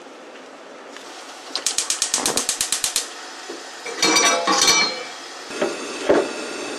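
Gas hob igniter ticking rapidly, about a dozen clicks in a second and a half, as a burner is lit under a stainless steel saucepan of water. Then a few ringing metal clanks of the pot on the grate, a steady hiss, and two single knocks.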